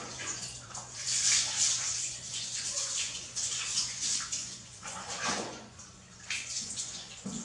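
A scoop of water splashing in a plastic bin at the start, then water poured from a plastic bowl over a small monkey, splashing off its fur onto a tiled floor in several surges.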